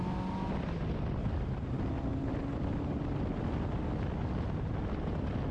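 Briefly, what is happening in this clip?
Onboard sound of a Seven-style club race car's engine.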